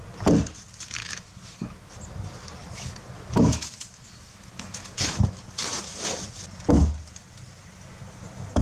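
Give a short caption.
Helko Werk Tasmanian axe chopping into a fallen log.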